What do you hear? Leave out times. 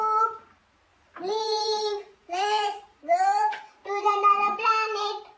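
A young girl singing a simple tune in short held notes, most of them on one steady pitch.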